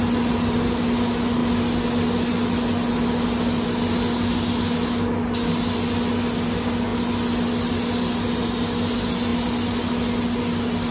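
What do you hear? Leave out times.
DeVilbiss gravity-feed spray gun hissing as it sprays solvent base coat onto a car body.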